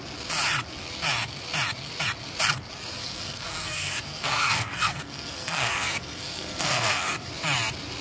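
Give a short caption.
Electric nail drill (e-file) buzzing as its bit grinds gel top coat off an acrylic nail, with many short scraping strokes as the bit is pressed on and lifted.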